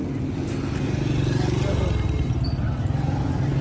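A low, steady engine rumble that grows somewhat louder from about a second in.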